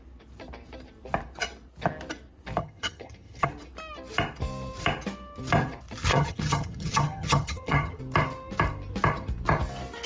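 Kitchen knife chopping onion and green onion on an end-grain wooden cutting board. The cuts are scattered at first, then settle into a steady beat of about two chops a second from about four and a half seconds in.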